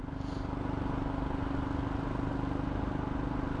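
Royal Enfield Himalayan's single-cylinder engine running at a steady cruise while riding, a steady hum that builds slightly in the first second, under wind and road rush.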